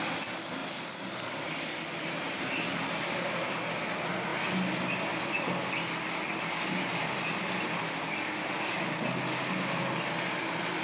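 Steady mechanical running noise of puff snack processing-line machinery. It is a dense, even din with a faint low hum and no distinct rhythm.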